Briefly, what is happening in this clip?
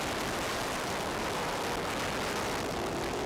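Geprc Mark 4 6-inch FPV quad's motors and propellers in flight, heard as a loud, steady hissing rush over the analog video link.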